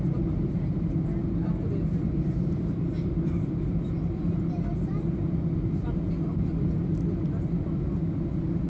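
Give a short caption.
Airbus A320-232's IAE V2500 turbofan engines at taxi power heard inside the cabin: a steady low rumble as the airliner taxis. Two brief faint tones.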